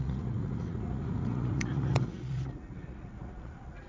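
A car engine running, its low note rising slightly and then fading out after about two and a half seconds. Two sharp clicks come about two seconds in.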